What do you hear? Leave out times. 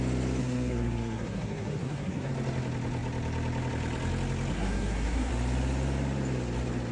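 Engine of an old open-top 4x4 running under way, heard from inside the vehicle.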